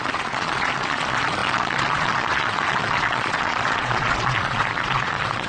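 Crowd applauding: a dense, steady patter of many hands clapping.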